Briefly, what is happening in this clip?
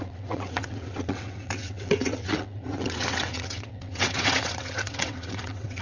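Clear plastic zip bags crinkling and rustling as they are handled, with the wooden puzzle pieces inside clacking against each other in irregular bursts. A steady low hum runs underneath.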